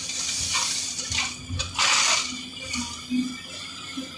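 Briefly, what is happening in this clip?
Crusher-run stone pouring from an excavator bucket into a steel dump-truck bed, a gravelly hiss and rattle in several surges.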